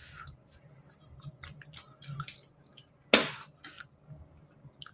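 Gloved hands handling and bending insulated hookup wires on a workbench: small scattered clicks and rustles, with one sharper click about three seconds in.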